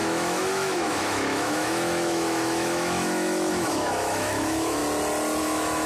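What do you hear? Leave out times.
Dodge Challenger SRT Demon's supercharged V8 held at high revs through a burnout, its rear tyres spinning.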